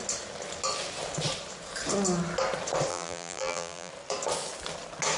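Kitchen utensils clinking and scraping against cookware, about ten sharp, irregular knocks over a steady low hiss.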